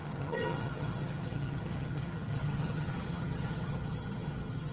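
Steady low rumble of distant road traffic, swelling a little in the middle, with one short high beep about half a second in.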